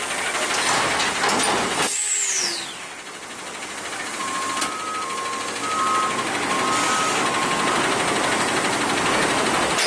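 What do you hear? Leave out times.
CNG Autocar ACX front-loader garbage truck with a New Way Mammoth body, running its engine and lift hydraulics while emptying and lowering a steel dumpster.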